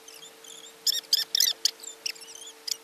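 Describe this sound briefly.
Quick runs of faint, high-pitched wavering chirps and squeaks, over a steady low hum.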